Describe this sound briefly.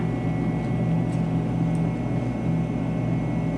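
Steady low machine hum with a thin high whine, broken by a few faint short clicks.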